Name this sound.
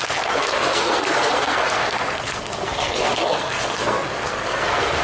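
ocean waves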